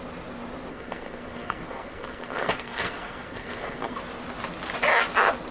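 Scissors snipping into the plastic wrapping of a parcel, with faint plastic crinkling: a couple of small sharp cuts about two and a half seconds in and two louder snips just after four and a half seconds in.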